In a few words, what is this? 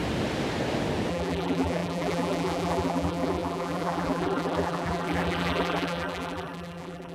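wind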